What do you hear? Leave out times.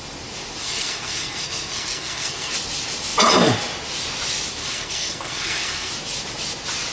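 Whiteboard eraser rubbing across a whiteboard in repeated wiping strokes, erasing marker writing.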